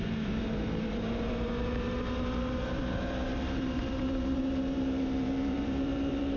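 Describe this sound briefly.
Aprilia Tuono V4 1100's V4 engine heard from on the bike at speed, its pitch climbing under throttle and dropping back several times as the rider shifts and slows for corners, over a steady rush of wind.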